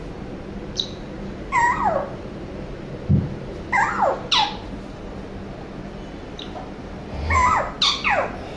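Alexandrine parakeet giving short, sharp calls that fall in pitch, about six in three clusters. A brief dull thump about three seconds in.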